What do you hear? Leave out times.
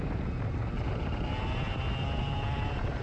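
KA100 racing kart's 100cc two-stroke engine at race pace. Its pitch climbs and drops over and over as it accelerates and lifts off around the track.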